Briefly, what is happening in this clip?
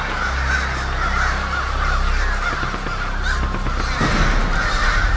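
A flock of crows cawing continuously over a steady low hum.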